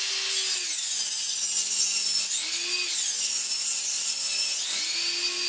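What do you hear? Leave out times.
Table saw running and ripping a softwood beam lengthwise, the motor's pitch sagging each time the blade bites into the wood.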